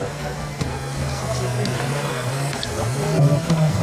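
A chainsaw running steadily as it cuts into the felling notch of a standing pine, its engine speeding up about three seconds in, with people talking in the background.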